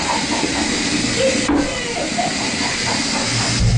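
Water sloshing in a paper-clogged toilet bowl as a gloved hand works in it, over a steady hiss, with a sharp knock a little before halfway and a low thump near the end.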